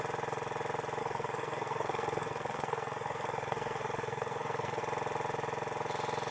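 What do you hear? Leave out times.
Small petrol engine driving a water pump, running at a steady speed.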